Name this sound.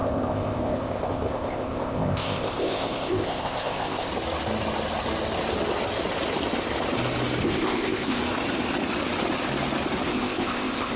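gushing water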